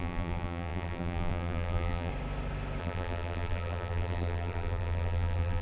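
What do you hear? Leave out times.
The 2006 Peterbilt 379's CAT C15 diesel idling steadily, heard from inside the cab.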